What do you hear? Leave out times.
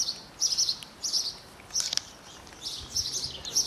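Small birds chirping in quick, repeated high chirps, busiest through the first two-thirds and sparser after.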